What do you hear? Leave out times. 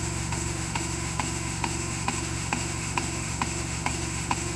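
Model horizontal steam engine with a sleeve piston valve running.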